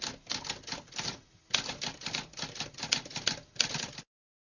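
Typewriter typing: a quick irregular run of key strikes with a short pause about one and a half seconds in, cutting off suddenly about four seconds in, followed by dead silence.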